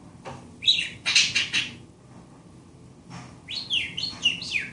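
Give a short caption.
Budgerigar chattering.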